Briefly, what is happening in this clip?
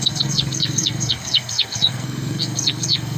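White-headed munia singing.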